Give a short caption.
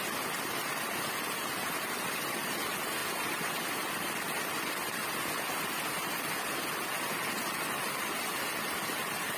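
Small waterfall: thin streams of water falling over a rock face and splashing into a shallow pool, a steady, even rush of water with no let-up.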